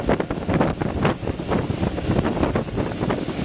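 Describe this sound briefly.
Wind buffeting the microphone aboard a motorboat under way, over the rush of water and the boat's wake.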